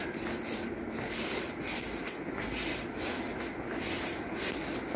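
Steady low hum of an air-conditioning system filling a large church interior, with a single sharp click near the end.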